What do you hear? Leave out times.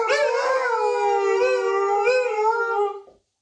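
Two Alaskan malamutes howling together in long, wavering calls that rise and fall in pitch, broken into several phrases by short pauses.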